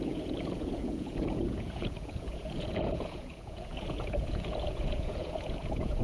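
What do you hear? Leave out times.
Choppy wind-driven waves slapping and splashing against a kayak's bow as it is paddled, with now and then a sharper splash, over gusty wind on the microphone.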